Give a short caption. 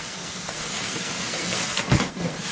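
A large cardboard box scraping as it is slid and pushed across a floor and rug, a steady hiss.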